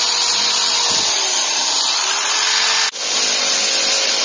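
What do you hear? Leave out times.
Motor-driven sanding disc running loud and steady as a wooden saw handle is sanded against it.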